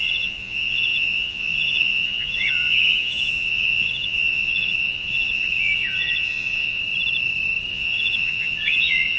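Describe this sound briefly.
Animal calls.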